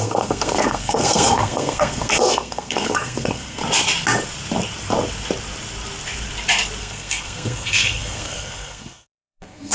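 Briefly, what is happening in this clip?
A perforated metal slotted spoon scraping and clinking against an aluminium pot as fried dough sweets are tossed in sugar syrup.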